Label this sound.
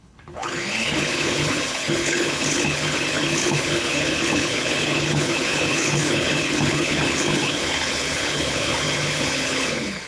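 hand mixer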